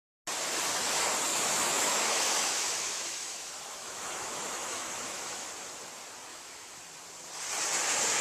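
A loud, even rushing noise cuts in abruptly just under half a second in. It eases off through the middle and swells again near the end.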